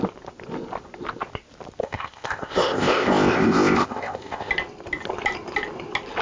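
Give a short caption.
Close-miked mukbang eating sounds of Carbo Buldak fried noodles: wet chewing and mouth smacks, with chopsticks clicking and scraping against the bowl.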